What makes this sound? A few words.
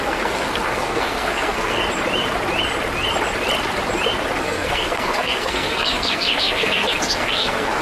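stream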